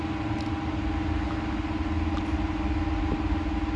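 Steady low mechanical hum with a constant tone running under it, and two faint clicks, one about half a second in and one about two and a half seconds in.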